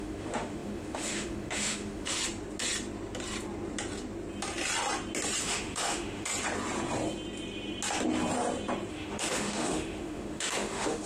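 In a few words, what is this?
cooking pot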